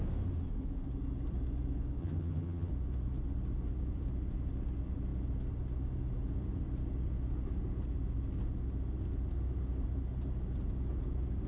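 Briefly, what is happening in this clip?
Ikarus C42 light aircraft's engine and propeller running steadily at low power while the aircraft lines up and holds before take-off, heard through the cockpit intercom.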